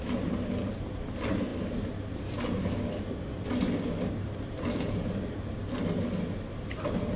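Jets of milk squirting into a steel bucket as a cow is milked by hand, a swishing sound coming in a steady rhythm of strokes.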